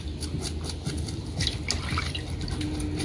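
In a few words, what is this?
knife scraping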